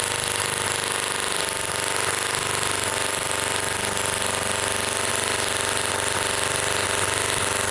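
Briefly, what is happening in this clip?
Microcosm M12 miniature single-cylinder gas engine running at a steady speed.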